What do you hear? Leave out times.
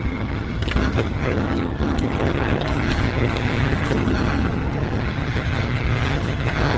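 Electric mountain bike riding fast down a dry dirt singletrack: knobby tyres rumbling over the packed dirt, with the bike rattling over bumps in a steady clatter of small knocks.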